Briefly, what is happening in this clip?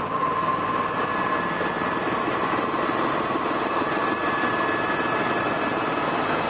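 Tour helicopter heard from inside the cabin in flight.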